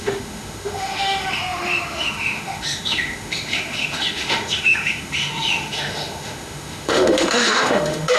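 Small birds chirping in the background over a quiet yard. About six and a half seconds in, a sudden louder stretch of clatter and splashing: steel pots being handled and washed with water.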